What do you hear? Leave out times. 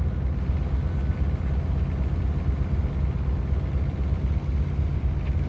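Diesel engine of a trailer-mounted mastic melter-applicator running steadily, a continuous low drone.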